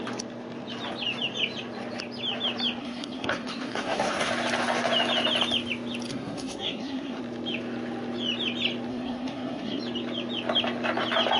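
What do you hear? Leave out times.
Four-week-old chicks peeping over and over in short, falling high notes while dust bathing.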